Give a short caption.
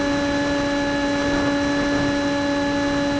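Motor and propeller of a radio-controlled model airplane, heard from an on-board camera in flight.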